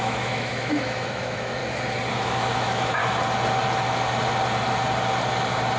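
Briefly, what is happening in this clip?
Countertop electric convection oven's fan running with a steady hum and a thin steady whine.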